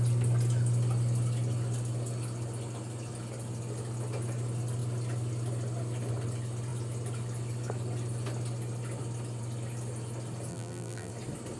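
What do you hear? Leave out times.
A homemade terrarium canister filter running: its water pump makes a steady low hum over the hiss of flowing, trickling water.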